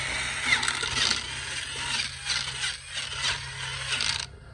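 Drill spinning a wire wheel brush against painted wooden balusters, the wire bristles scratching off old flaking paint, surging unevenly as the wheel is pressed and moved along the wood. It stops about four and a half seconds in.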